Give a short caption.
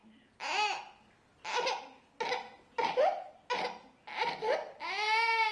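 Toddler crying hard.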